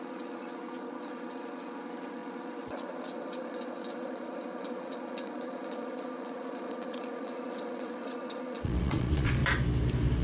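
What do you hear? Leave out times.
Steady hum, with light clicks and taps from a wooden crankbait and its clear plastic lip being handled and fitted.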